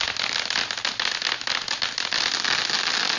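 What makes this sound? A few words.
firework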